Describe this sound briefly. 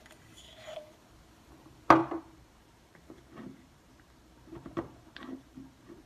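A plastic measuring spoon knocking against a small glass bowl while spices are added.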